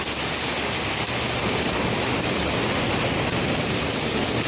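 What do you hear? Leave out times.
Steady wash of shallow surf over the sand, with wind on the microphone.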